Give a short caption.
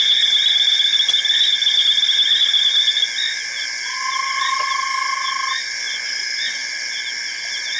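Night chorus of insects and frogs at an African waterhole: a loud, continuous high-pitched trill.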